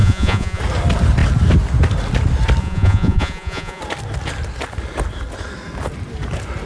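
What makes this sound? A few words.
footsteps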